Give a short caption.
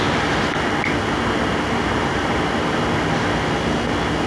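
A long drag on a vape.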